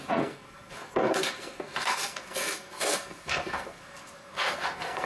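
Dry taheebo bark shaken from a glass jar into a glass bowl on a kitchen scale, with a sharp knock about half a second in, then the rustle and crinkle of a paper bag of dried green tea leaf being handled.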